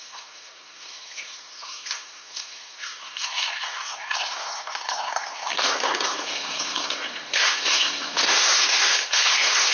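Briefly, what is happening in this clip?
Kitchen tap water running into a stainless steel sink as vegetables are rinsed, with small handling clicks and splashes in between.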